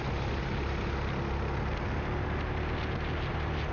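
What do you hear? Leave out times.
Racing go-kart engine running steadily under load, heard onboard with wind and road noise. A faint whine dips and rises in pitch now and then as the throttle changes through corners.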